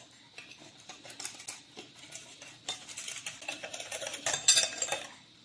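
Stainless wire whisk beating a thin batter mixture in a ceramic plate: quick clicking and scraping strokes of the wires against the plate, growing busier and loudest about four and a half seconds in, then stopping.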